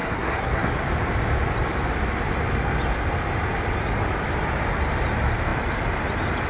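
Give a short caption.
Steady rushing of river water, with short, high chirps of small birds scattered over it.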